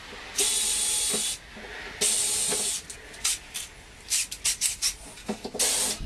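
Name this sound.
cordless drill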